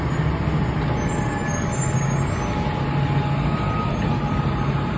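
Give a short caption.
Fire trucks' engines running with a low steady hum while a backup alarm beeps over and over as a truck reverses into the station.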